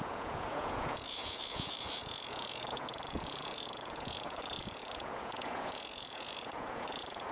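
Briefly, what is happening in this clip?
Hardy Ultralite CC 1000 fly reel buzzing in on-and-off bursts of rapid ratchet clicks while a hooked chub is played on a 2wt rod, over steady wind rumble on the microphone.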